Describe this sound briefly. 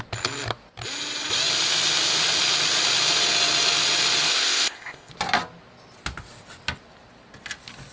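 Electric drill boring holes through a clear plastic lid.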